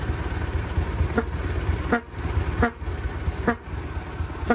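Brass squeeze-bulb horn on a 1913 Overland Model 69 honked five times, each toot short and roughly a second apart, over the car's engine idling.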